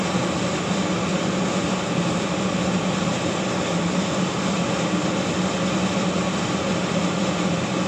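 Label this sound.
car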